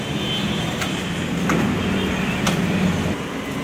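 Outdoor background noise with a low engine rumble from a passing vehicle that builds through the middle and drops away a little after three seconds.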